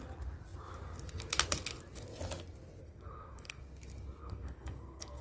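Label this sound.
adhesive tape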